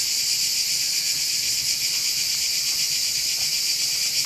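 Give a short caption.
Cicadas buzzing in a dense, steady chorus: a high-pitched shrill drone with a fast pulsing texture.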